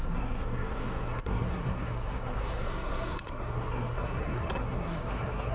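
Nissan Diesel heavy truck's diesel engine idling steadily, with three sharp clicks about one, three and four and a half seconds in.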